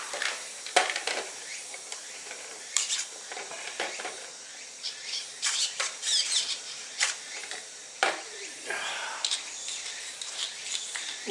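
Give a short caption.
Intermittent light clicks, knocks and clatter as a radio-controlled engine buggy and its gear are handled.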